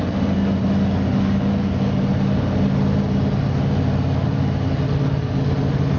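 A heavy truck engine running steadily close by, its hum stepping down a little in pitch about one and a half seconds in.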